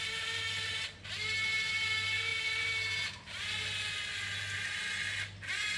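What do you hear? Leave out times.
Small electric gear motors of a Yi Gong YG258C 11-channel radio-controlled toy excavator whining as it moves its arm and swings its upper body.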